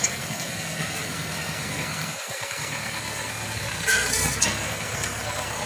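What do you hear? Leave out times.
A steady low engine hum, like a motor idling.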